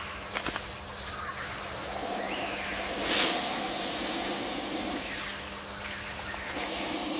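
Cobra hissing: a continuous hiss that swells to its loudest about three and a half seconds in, then cuts off suddenly near the end.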